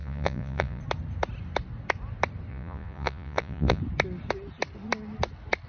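Sharp clicks repeated at a steady pace of about three a second, used as a recall call to bring a distant dog back, with some low wind rumble underneath.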